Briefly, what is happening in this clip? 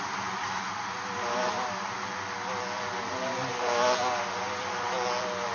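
Honeybees buzzing around a hive entrance.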